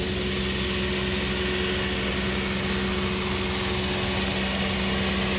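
Engines of a trailer-mounted concrete line pump and the concrete mixer truck beside it running at a constant speed, a steady drone with an even hum.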